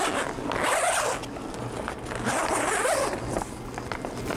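Heavy-duty door zipper of a Sun Hut Blackout fabric grow tent being unzipped in two long pulls, followed by the door flap rustling as it is peeled back.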